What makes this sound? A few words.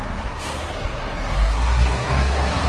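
dump truck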